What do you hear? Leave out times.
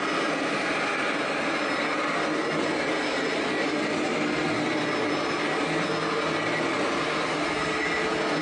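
Royal commercial heavy-duty upright vacuum cleaner running steadily while it is pushed over carpet.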